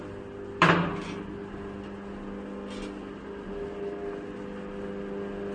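Steady electrical hum of power-station equipment, a low drone made of several steady tones. About half a second in, a single loud bang that rings off quickly.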